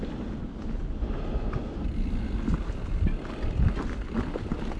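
Bicycle rolling over a bumpy dirt track: a steady tyre rumble with wind buffeting the microphone, and scattered clicks and rattles from the bike jolting over bumps.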